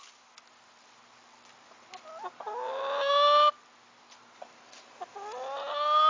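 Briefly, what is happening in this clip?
Chickens calling.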